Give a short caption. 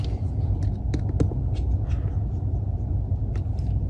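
Light clicks and small rattles of a plastic trigger switch and its wire leads being handled and fitted together, a few sharper clicks scattered through, over a low steady room hum.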